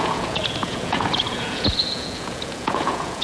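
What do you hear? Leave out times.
Tennis rally on a hard court.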